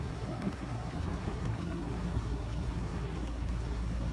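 Fishing boat's engine running with a steady low drone as the boat motors slowly past, growing a little louder in the second half.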